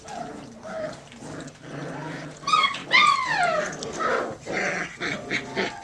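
Five-week-old Bergamasco puppies tussling and growling; about two and a half seconds in, one lets out a short yelp and then a louder, drawn-out whine that falls in pitch.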